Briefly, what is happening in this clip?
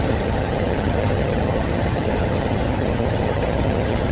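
Flies buzzing around chicken bones.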